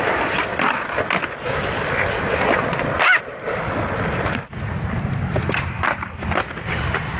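Skateboard wheels rolling on concrete with a low rumble, broken by several sharp clacks and hits of the board. The loudest hit comes about three seconds in.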